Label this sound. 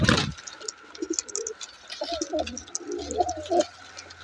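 pigeon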